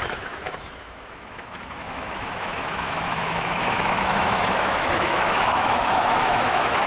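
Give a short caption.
Model train running on garden railway track.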